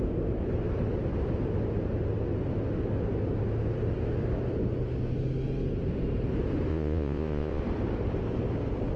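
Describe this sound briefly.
Kawasaki Z750's inline-four engine running at steady road speed, mixed with heavy wind noise on the microphone.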